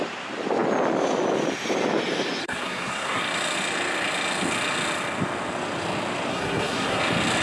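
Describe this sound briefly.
Steady engine drone outdoors.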